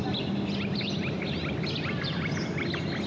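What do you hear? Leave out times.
Many small birds chirping and calling throughout, over a steady low background hum of outdoor ambience.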